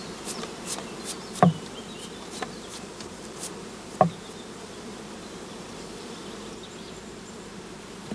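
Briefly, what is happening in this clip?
A mass of honeybees buzzing steadily while bees are shaken off combs into a swarm box for a shook swarm.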